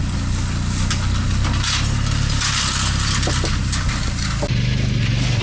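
Small engine of a cargo motor tricycle running steadily, a low even hum, with bursts of rustling about one and a half and two and a half seconds in. The engine note steps up in pitch about four and a half seconds in.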